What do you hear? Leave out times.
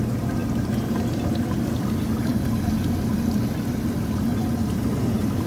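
Small fountain jets splashing and trickling into a shallow pool, over a steady hum of background traffic and city noise.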